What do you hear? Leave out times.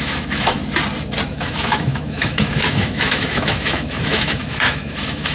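White foam packing cushions being pulled out of a new air fryer oven's cavity, rubbing against its metal rotisserie basket and interior: a run of light rustles, scrapes and small clicks.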